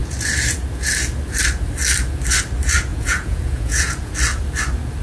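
GEM single-edge safety razor with a Personna GEM blade scraping through lathered stubble on the neck in about ten short, faint strokes, two or so a second. The blade is on its second use and tugging, which the shaver puts down to his whiskers having dulled it.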